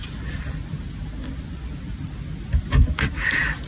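Mostly near silence, then a few faint sharp clicks and a brief rustle about three seconds in, from hands pressing a pin into place and smoothing paper strips flat.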